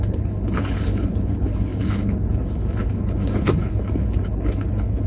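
Low, steady hum of a parked car heard from inside the cabin, with scattered short clicks and rustles of a sandwich being eaten and its paper wrapper handled.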